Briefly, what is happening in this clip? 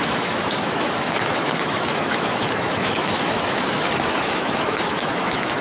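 Steady rain falling, with individual drops ticking sharply through the hiss.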